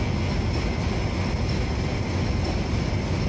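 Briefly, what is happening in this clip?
Loud, steady engine-room machinery noise: continuous running of heavy marine machinery, with a few faint steady high tones over it, unchanging throughout.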